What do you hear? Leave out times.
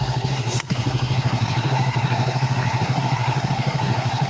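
Suzuki Shogun motorcycle's single-cylinder four-stroke engine idling steadily, with its loose centrifugal clutch shoes and wobbling clutch housing repaired, the fault that had made it knock.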